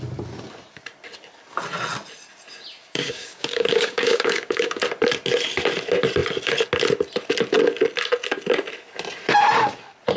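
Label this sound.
stirring stick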